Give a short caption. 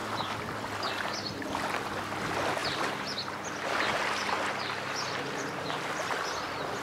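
Water lapping and washing in gentle, uneven swells, with many short high-pitched chirps scattered throughout.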